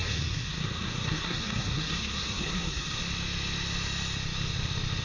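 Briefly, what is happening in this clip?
Bajaj Pulsar 200 DTSI single-cylinder engine running under way.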